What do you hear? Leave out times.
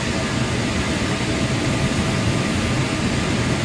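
Steady cabin noise of a Boeing 787 in flight, heard inside the cabin at a window seat: an even rumble of engines and rushing air with a faint steady tone on top.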